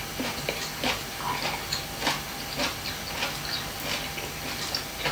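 A person chewing a mouthful of food with the mouth closed: faint, irregular wet clicks and smacks, a couple a second.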